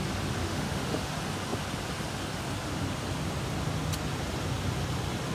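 Steady low engine rumble under an even, hissing outdoor noise, with no clear change through the stretch.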